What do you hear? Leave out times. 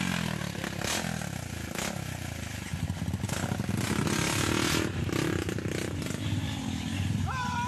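Dirt bike engine revving high.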